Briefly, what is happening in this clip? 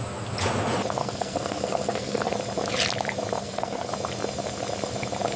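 A pot of broth bubbling at a rolling boil, with many small pops.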